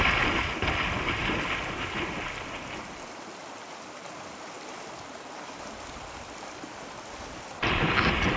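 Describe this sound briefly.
Brown bear running and splashing through shallow water chasing salmon: a continuous rush of churned water.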